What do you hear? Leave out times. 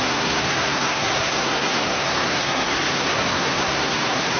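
Shallow rocky stream rushing over boulders: a steady, even rush of running water.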